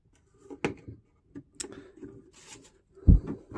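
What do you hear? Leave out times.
Scattered clicks, knocks and rubbing as a car armrest is handled and its lid pried at.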